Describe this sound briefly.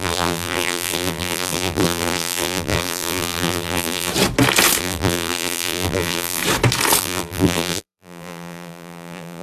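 Hands squeezing and kneading thick slime, giving quick, dense runs of crackly pops.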